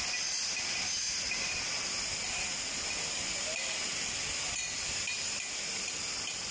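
Steady hiss of gas flowing from the oxy-acetylene cutting torch tip before ignition, with scattered light clicks through the second half.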